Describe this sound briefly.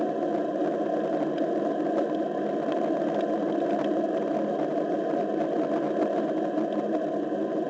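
Onewheel XR riding: the hub motor's whine and the tyre rolling over pavement make a steady road noise, with a faint whine that shifts in pitch with speed and an occasional tick from cracks in the surface.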